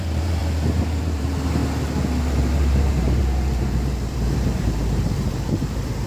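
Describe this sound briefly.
Heavy trucks' diesel engines running as they crawl past close by: a deep, steady engine drone.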